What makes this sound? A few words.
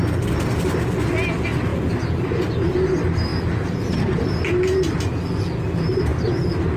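pigeon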